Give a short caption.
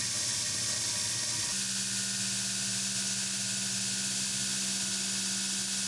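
Belt grinder running, its abrasive belt grinding steel pipe against a contact wheel to cope the pipe ends: a steady, loud grinding hiss over a motor hum.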